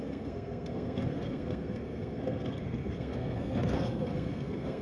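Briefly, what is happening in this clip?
Vehicle driving on a gravel dirt road, heard from inside the cab: a steady rumble of tyres and engine, with a few sharp clicks.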